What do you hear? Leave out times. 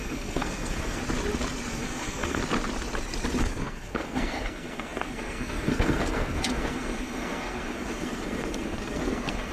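Mountain bike riding down a dirt trail: steady tyre and rolling noise with scattered clicks and rattles from the bike.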